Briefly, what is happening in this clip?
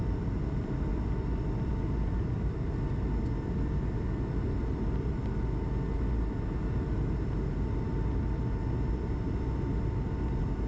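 Steady in-flight cabin noise of an Airbus A220-300 airliner: a constant rush of airflow and engine noise with a heavy low rumble and a thin steady tone over it.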